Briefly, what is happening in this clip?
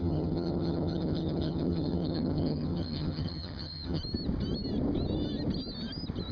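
A flock of gulls calling.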